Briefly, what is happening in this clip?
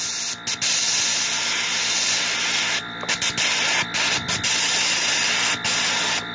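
Iwata airbrush hissing steadily as it sprays black paint.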